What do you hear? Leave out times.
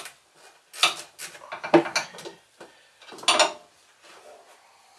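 A half-inch wrench working the bolts of the metal cover on a snowblower's Tecumseh engine. Irregular metallic clinks, knocks and rattles.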